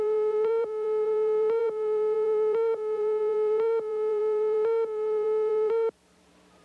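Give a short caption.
Videotape leader countdown tone.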